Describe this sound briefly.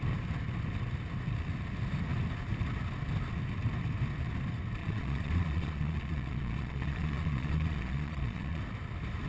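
Honda Forza 125 scooter's single-cylinder engine running as it rides along, mixed with rushing wind on the microphone.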